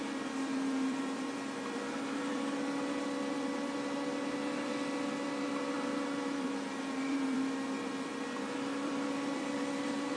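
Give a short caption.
A steady background hum with fainter higher tones above it, wavering slightly a couple of times.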